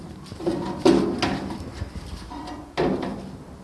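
Handling clatter: a few short knocks and rattles, the loudest about a second in and near three seconds in. The drill is not yet running.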